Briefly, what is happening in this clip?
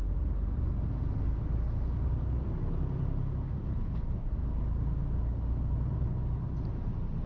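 Mercedes-Benz Actros truck's diesel engine running while the truck drives, a steady low rumble with road noise, heard from inside the cab.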